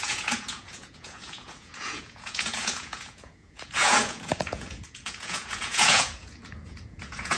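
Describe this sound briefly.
Christmas wrapping paper being torn and crumpled by hand as a present is unwrapped, in irregular rustling bursts.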